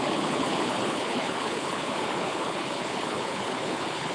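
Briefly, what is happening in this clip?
Storm-driven surf breaking and washing against the foot of rocky sea cliffs.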